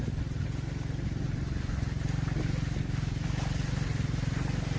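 An engine running steadily, with a low even hum that cuts in abruptly after a moment of silence.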